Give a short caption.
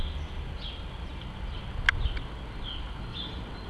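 Low steady rumble of a jet airliner flying high overhead.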